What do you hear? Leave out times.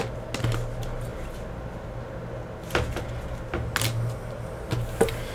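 Trading cards and a cardboard hobby box being handled on a tabletop: a handful of scattered light taps and rustles over a low steady hum.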